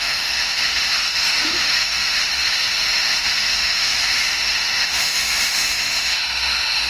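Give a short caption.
Electric-motor-driven polishing spindle running with a steady whine while a small metal bearing part is held against its spinning abrasive wheel.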